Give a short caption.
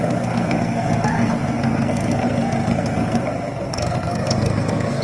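Piston engine and propeller of a single-engine Cessna running at low taxi power as the plane rolls toward the listener.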